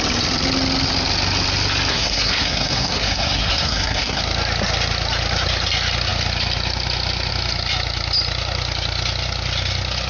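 Massey Ferguson 240 tractor's diesel engine working under load as it pulls a plough across the field, a steady low engine note that gradually fades as it moves off, with crackling noise over it.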